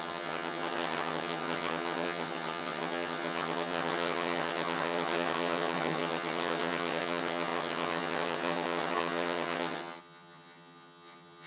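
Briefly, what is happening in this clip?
Rain falling in a steady, dense hiss.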